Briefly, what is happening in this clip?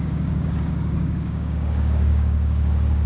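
A boat's diesel engine running steadily, heard from aboard as a low hum.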